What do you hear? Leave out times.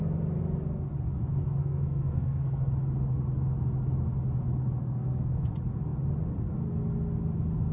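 Ford Mustang GT's 5.0-litre V8 with a loud exhaust, heard from inside the cabin while cruising: a steady rumble.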